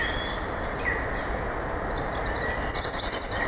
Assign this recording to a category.
Soundscapes > Nature